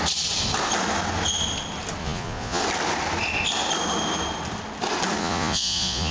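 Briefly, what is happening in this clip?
Squash rally: the ball striking racket and walls again and again, with many short high squeaks of the players' court shoes on the floor.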